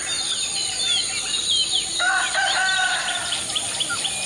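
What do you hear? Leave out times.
Small birds chirping and warbling all through.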